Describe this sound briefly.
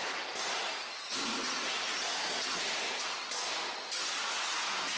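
Radio-controlled stock cars racing past on an indoor oval: a loud, steady rushing noise of cars on the track that rises and falls abruptly a couple of times.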